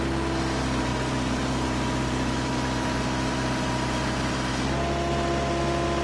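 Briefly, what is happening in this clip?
Case 580E backhoe's engine running steadily while the machine digs.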